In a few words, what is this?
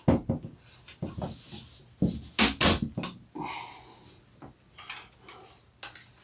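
crossbow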